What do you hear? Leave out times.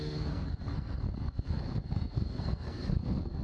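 2003 Kawasaki ZX-6R's inline-four engine through a full Hindle titanium exhaust, pulling hard several times with the pitch rising on each pull as it accelerates through the gears. Heavy wind rush at riding speed runs under it, along with a steady high whine.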